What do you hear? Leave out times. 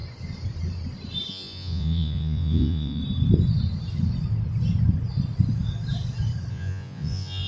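Background ambience: a steady low rumble.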